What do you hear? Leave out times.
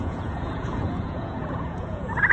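A domestic turkey tom gobbling again and again: about ten short rattling gobbles, some in quick pairs or threes, with pauses between.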